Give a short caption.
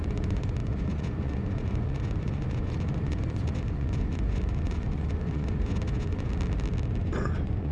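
Steady cabin noise of an Airbus A319 in flight, heard from a window seat over the wing: the drone of the engines and rushing air, with a faint steady hum.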